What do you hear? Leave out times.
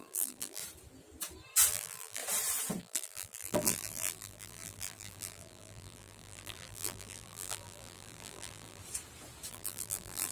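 Utility knife blade cutting through a styrofoam sheet.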